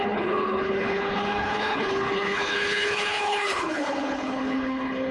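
Rebellion Lola B12/60 LMP1 prototype's Toyota 3.4-litre V8 at high revs as the car accelerates toward and past. Its pitch climbs steadily, drops sharply about three and a half seconds in as it goes by, then holds lower as the car pulls away.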